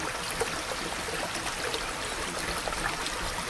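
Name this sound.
water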